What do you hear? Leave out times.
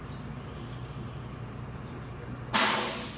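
Steady low engine hum inside a city bus, with faint rattles.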